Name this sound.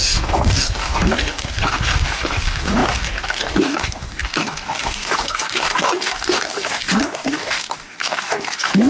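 fish splashing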